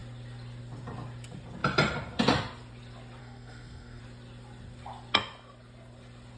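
Kitchen cookware clatter: two loud clanks of pans or dishes about one and a half seconds in, then a single sharp clink about five seconds in, over a steady low hum.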